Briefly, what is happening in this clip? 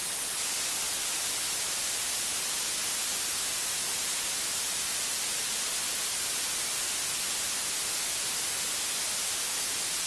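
Loud, steady static hiss, strongest in the highs, with no other sound in it: the noise of a corrupted or dropped-out recording.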